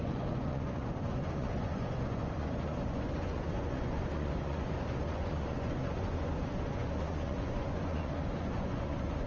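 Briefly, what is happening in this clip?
Massey Ferguson 86 combine harvester running steadily under the operator, its engine and threshing machinery going at a constant loud level as it works into the wheat.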